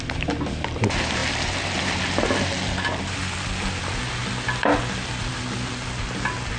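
Chicken, onion and egg in sauce sizzling in a small frying pan as chopsticks stir it, with light clicks. About four and a half seconds in there is a single sharp knock, the loudest sound, as the pan's rim knocks against the rice bowl while the topping is slid off.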